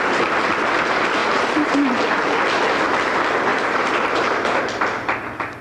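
Audience applauding, a dense steady patter of hand claps that fades away near the end.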